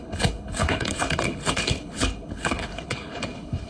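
A tarot deck being shuffled overhand by hand: a quick run of card slaps and flicks, busiest in the first two seconds and thinning out near the end.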